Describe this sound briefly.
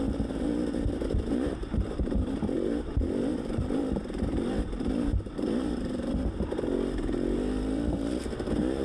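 Dirt bike engine running on a rough, rocky trail, its pitch rising and falling with the throttle.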